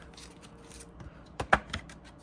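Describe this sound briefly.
Paper bills and clear plastic binder pockets being handled: soft rustling and crinkling with scattered sharp clicks and taps.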